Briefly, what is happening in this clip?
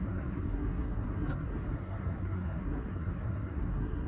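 Steady low road and engine rumble inside a moving car's cabin.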